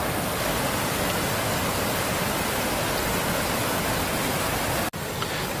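Steady rushing of a small waterfall pouring over rocks, with a momentary break a little after five seconds in.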